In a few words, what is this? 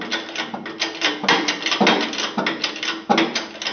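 metal parts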